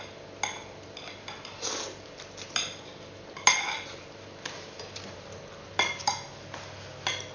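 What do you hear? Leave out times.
Metal spoons and a fork clinking and scraping against ceramic plates and bowls, in scattered irregular clicks throughout.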